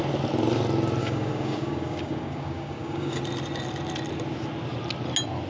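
A steady low hum of background noise, easing slightly after the first second or so, with two sharp clinks of tableware near the end.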